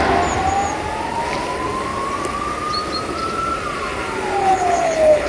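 A siren wailing: its pitch rises slowly for about four seconds, then falls away, over a low rumble. A few faint high chirps come through.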